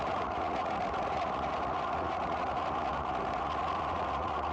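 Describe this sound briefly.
Suzuki Bandit motorcycle's inline-four engine running steadily at low road speed, with a constant rush of wind and road noise.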